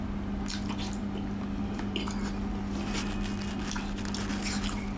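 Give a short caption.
Close-up wet eating sounds of a person biting, sucking and chewing meat off a braised lamb rib, with scattered sharp lip smacks, over a steady low hum.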